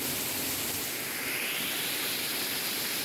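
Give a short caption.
Shallow rocky stream flowing over stones: a steady sound of running water.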